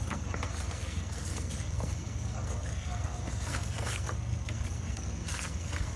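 Sheets of old drawing paper rustling and crackling in short bursts as they are lifted and shuffled in a plastic tote, over a steady low rumble and a constant thin high tone.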